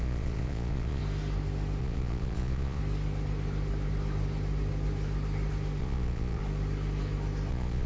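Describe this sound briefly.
Steady low hum of an aquarium air pump driving sponge filters, running without change.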